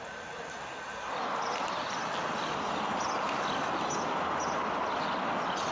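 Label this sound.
outdoor ambience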